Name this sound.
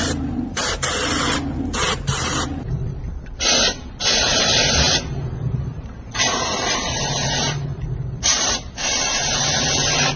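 sprayer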